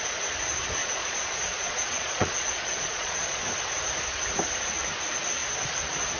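Night insects, crickets or the like, trilling steadily in one continuous high-pitched tone, with three short sharp snaps about two seconds apart.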